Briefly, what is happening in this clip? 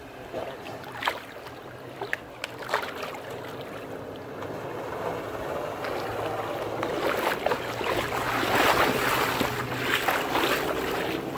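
Four-wheel-drive engine working under load as the vehicle crawls down a rock ledge.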